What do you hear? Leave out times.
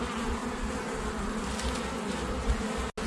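Honeybees buzzing around an open hive: a steady droning hum that swells briefly a few times.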